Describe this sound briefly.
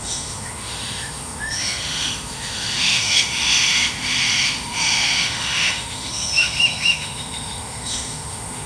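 A bird gives the same short arched call.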